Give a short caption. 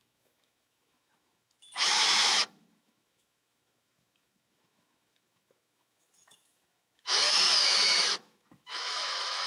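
Cordless drill turning the sawmill's blade-height adjustment shaft through a 19 mm socket to raise or lower the saw head. It runs in a string of trigger pulls.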